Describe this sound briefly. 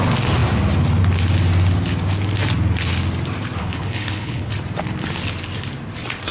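Slushy slime layered over basic slime, kneaded and pressed by hand, giving very crunchy, dense crackles and pops in quick, irregular runs.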